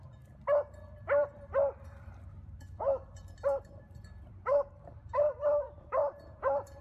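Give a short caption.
Beagle barking on a rabbit's scent line.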